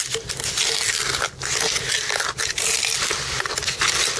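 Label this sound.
trowel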